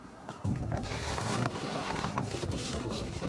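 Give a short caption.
A few light clicks and rustles.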